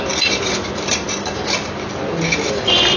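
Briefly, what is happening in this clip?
A metal knife scraping around the inside wall of a steel pan, loosening a block of steamed egg from the sides.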